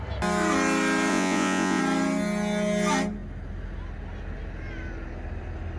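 Semi truck's air horn sounding one long blast of about three seconds, starting about half a second in: a chord of several low, steady tones. A low engine rumble runs underneath.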